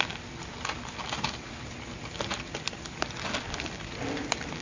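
Cats eating dry kibble from a plastic bowl: faint, irregular small crunches and clicks.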